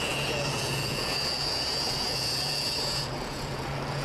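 Big conventional fishing reel free-spooling as a heavy sinker pulls line down toward deep water, a steady high whine from the spinning spool that stops abruptly about three seconds in. A low steady hum runs underneath.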